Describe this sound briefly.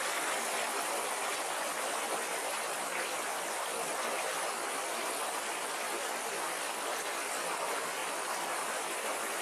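A small, shallow rocky stream flowing over stones: a steady rush of running water.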